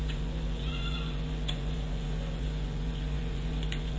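Steady electrical mains hum with a few scattered computer keyboard key clicks as an address is typed, and a brief high squeak about a second in.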